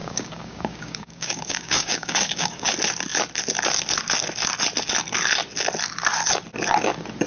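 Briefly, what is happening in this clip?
Close-up eating.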